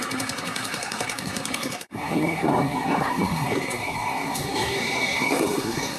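Diesel engine of a JCB JS140 tracked excavator running under load as it works its boom and bucket, a steady fast rhythm at first. A brief dropout comes about two seconds in, after which the machine is louder and uneven, with several heavier knocks.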